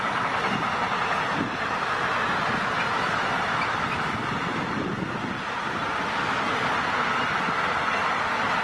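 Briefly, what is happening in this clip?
A train passing, with the steady rushing noise of its wheels rolling on the rails.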